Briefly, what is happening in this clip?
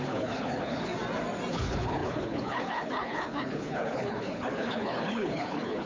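Crowd chatter: many people talking at once in a busy room.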